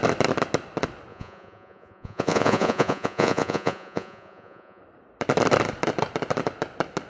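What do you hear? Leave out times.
Daylight aerial fireworks display.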